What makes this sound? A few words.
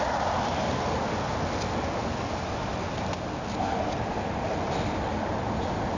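traffic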